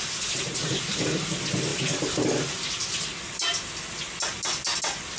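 Kitchen tap running as pea shoots are rinsed under water, with a handful of sharp clicks and knocks in the second half.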